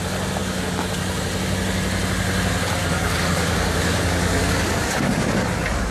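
Lifted Jeep Grand Cherokee's engine running steadily at an even pitch as the Jeep crawls over rocky ground, growing louder as it comes close, with a few sharp bumps about four and a half seconds in and another near the end.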